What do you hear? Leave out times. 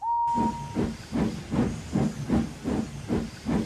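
Steam locomotive setting off: a hiss of steam that fades, two short whistle toots.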